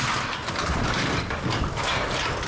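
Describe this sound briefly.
Corrugated tin roofing sheets being pulled back and shifted on a pile, the metal rattling and clanking in a continuous run of irregular knocks.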